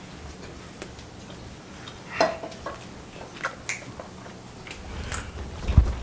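Soft mouth clicks and chewing noises of a man eating hot wings, with a sharper click about two and a half seconds in and a low thump near the end.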